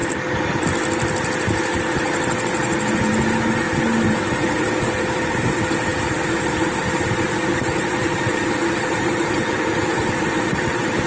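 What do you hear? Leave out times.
Metal lathe running steadily, turning a steel truck drop spindle in its chuck, with a constant hum from the machine.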